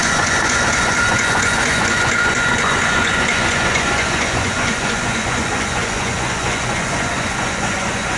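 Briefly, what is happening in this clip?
Cable production line running.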